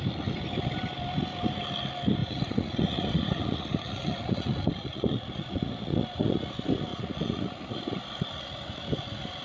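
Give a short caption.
Kubota farm tractor's diesel engine running steadily under load as it drags a tiller through a flooded rice paddy, with a steady whine over the low engine rumble.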